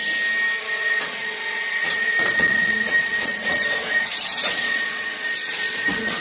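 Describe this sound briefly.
CNC busbar processing machine running: a steady high whine under general machine noise, with several sharp knocks spread through.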